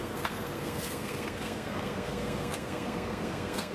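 Steady hum of a busy street with traffic, broken by a few scattered sharp knocks and clicks as meat is handled on a wooden chopping block and packed into a foam lunch box.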